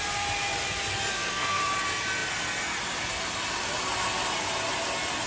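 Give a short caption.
Large band sawmill running and cutting lengthwise through a teak log, a steady, even sawing noise from the blade and machine.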